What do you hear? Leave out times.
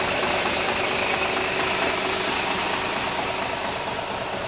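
Mitsubishi Fuso Fighter's 6D16 turbocharged inline-six diesel idling steadily.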